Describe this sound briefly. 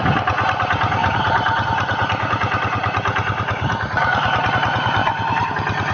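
Single-cylinder diesel engine of a Quick two-wheel hand tractor running steadily under load as it drags a levelling harrow through tilled soil. It makes a fast, even chugging.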